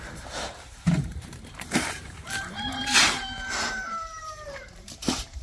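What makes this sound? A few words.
animal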